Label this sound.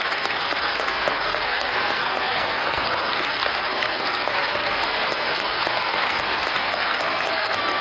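applause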